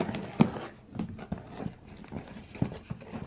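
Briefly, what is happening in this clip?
Cardboard shipping box being opened by hand: the slit packing tape peeled back and the cardboard flaps pulled open, a run of irregular crackles, scrapes and taps.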